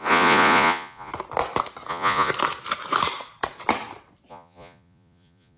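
Hard plastic toy purse case being handled and opened: a rapid crackle of plastic clicks and clatter, ending in two sharp snaps, then a few faint ticks as a small lip gloss tube is handled.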